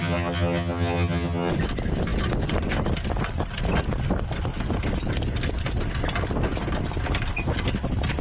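Harness horse's hoofbeats at speed while it is driven in training, a quick run of hoof strikes over a steady low rumble.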